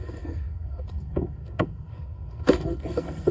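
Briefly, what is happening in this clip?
A few short, sharp clicks and scrapes of a cutting tool working open an electrical power cord to get at its two wires, over a low steady rumble.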